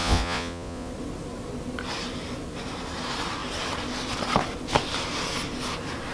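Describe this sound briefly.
Soft rustling and light taps of hands handling and turning a leather Traveler's Notebook cover.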